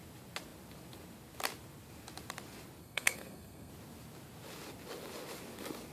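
Two polypropylene mini hula hoops clicking and tapping against each other as they are handled: a few separate sharp clicks, the loudest about two and a half seconds in, followed by soft rustling as a hoop starts to spin.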